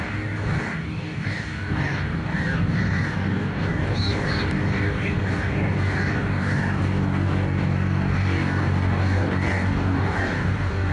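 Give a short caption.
Crows cawing over and over.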